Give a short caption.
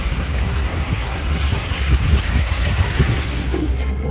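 Steady outdoor ambience.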